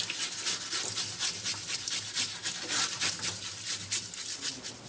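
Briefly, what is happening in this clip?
The fine scales of a whole greater amberjack being scraped off by hand in a steel sink, in fast, even strokes, with tap water running.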